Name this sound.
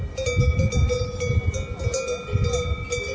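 cowbell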